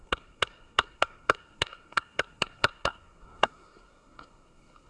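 Wooden baton tapping down on a knife's spine in a quick, even run of about a dozen strikes, roughly three to four a second, each with a faint ring, driving the blade to chip wood off a billet. The strikes stop after about three and a half seconds.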